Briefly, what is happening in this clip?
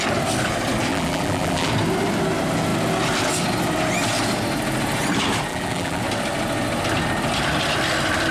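Autocar ACX garbage truck with a McNeilus Zero Radius side-loader body, its engine running steadily close by, with a few knocks.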